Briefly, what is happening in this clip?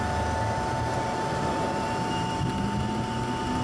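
Inside the cabin of an Embraer ERJ-145 regional jet taxiing: its Rolls-Royce AE 3007 turbofans run with a steady high whine over a low rumble.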